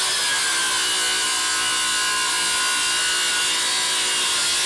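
An older DeWalt 20V cordless circular saw with a worn Freud blade cutting through a 2x4. The motor runs steadily under load as the blade saws through the wood.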